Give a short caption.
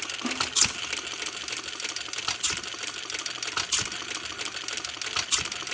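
Scale-model Red Wing gas engine running, with sharp clicks at uneven spacing over a steady mechanical clatter. It runs fairly well but is not yet tuned the way the owner wants: its mixer still needs work.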